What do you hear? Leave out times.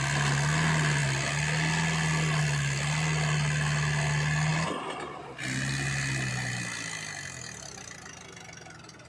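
Diesel engines of a JCB 3DX backhoe loader and an old Mahindra 475 DI tractor running, repeatedly revving up and settling back, with several abrupt breaks in the sound.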